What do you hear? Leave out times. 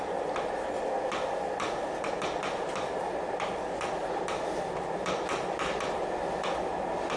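Stylus tip tapping and clicking on a pen-input screen as words are handwritten.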